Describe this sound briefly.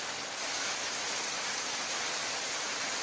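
Heavy downpour falling hard on a tin roof and into a flooded yard: a steady, dense rush of rain with no let-up and no separate drops standing out.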